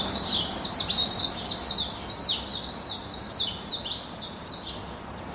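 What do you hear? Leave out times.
Birdsong.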